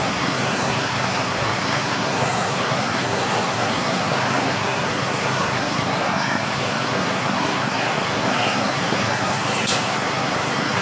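Steady outdoor hiss with a low, even machine-like hum underneath, a few faint high chirps, and one sharp snap about nine and a half seconds in.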